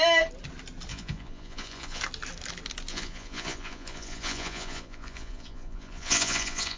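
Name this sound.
crinkling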